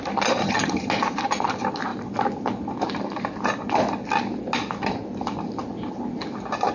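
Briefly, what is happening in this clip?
Miniature poodle crunching dry prescription kibble, in bursts of chewing broken by short pauses.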